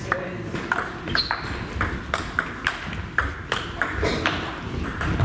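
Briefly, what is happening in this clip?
Table tennis rally.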